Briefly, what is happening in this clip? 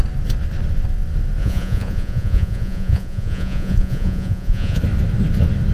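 Steady low rumble of road and engine noise inside a moving coach bus's cabin, partly stripped out by noise reduction.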